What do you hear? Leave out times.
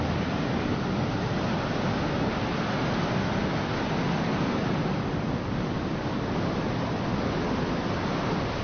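Steady roar of Gullfoss waterfall and the rushing white-water rapids of the Hvítá river, with wind buffeting the microphone.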